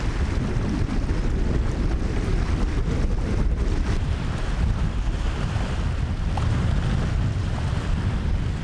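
Wind buffeting the camera microphone: a loud, gusty low rush with a thinner hiss above it.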